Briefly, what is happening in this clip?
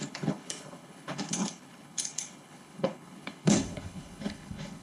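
Metal hand tools and small chainsaw recoil-starter parts handled on a wooden workbench: scattered clicks and clinks.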